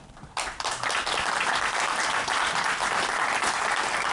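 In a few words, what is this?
audience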